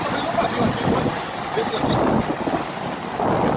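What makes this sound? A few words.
wind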